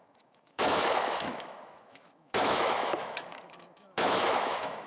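Three single gunshots about a second and three quarters apart, each sharp crack fading out in a long echo over more than a second.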